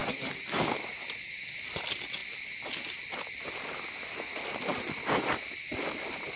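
Steady high insect chirring in the forest, with scattered crunches and rustles from handling or stepping on leaf litter, the sharpest click about two and a half seconds in.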